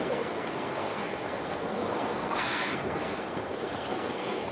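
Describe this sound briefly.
Sea surf washing against a rocky shore in a steady rush, with wind on the microphone.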